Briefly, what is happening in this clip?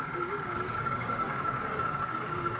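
Steady high-pitched whine from the electric motor of a 00 gauge model diesel shunter running along the track.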